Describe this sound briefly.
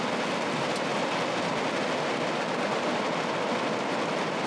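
Heavy rain pouring down steadily in a thunderstorm, a dense even hiss with no pauses.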